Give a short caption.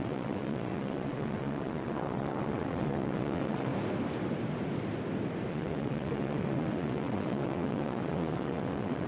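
Ocean surf washing onto a sandy beach: a steady, even rushing of waves, with wind.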